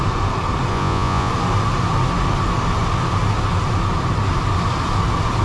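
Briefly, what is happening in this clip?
Steady rush of air over a DG303 sailplane in flight, heard inside the cockpit, with a constant low rumble and an even band of higher noise.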